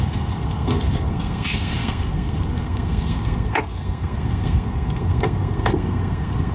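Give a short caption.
A few sharp metallic clicks and clinks of a hand wrench working a starter mounting bolt tight, a little at a time, over a steady low background rumble.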